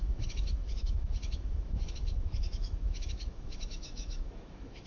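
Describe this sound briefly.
Tit nestlings begging inside a nest box: a dense series of short, high-pitched calls, over a low rumble.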